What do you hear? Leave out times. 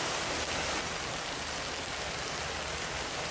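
Steady hiss of light rain over the sea.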